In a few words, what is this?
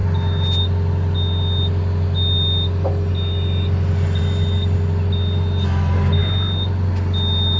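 excavator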